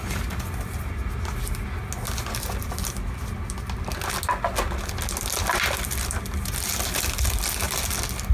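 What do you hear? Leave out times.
Plastic packaging being handled.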